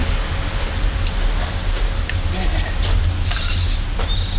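Small birds chirping faintly, in short high chirps and brief buzzy trills, over a steady low rumble.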